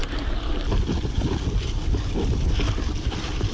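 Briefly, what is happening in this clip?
Mountain bike rolling over a dirt singletrack trail, heard through heavy wind buffeting on the action camera's microphone, with occasional clicks and knocks from the bike over bumps.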